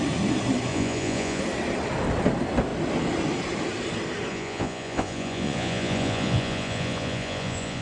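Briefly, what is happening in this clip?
JR Shikoku 1000-series diesel railcar approaching and pulling into the station.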